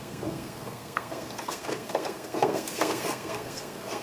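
Light metallic clicks and short scrapes as a bolt is fitted by hand into the window regulator inside a car door, with a small cluster of rattles about two and a half seconds in.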